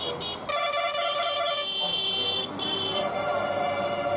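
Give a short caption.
Motorcycle engines pass on a hairpin bend.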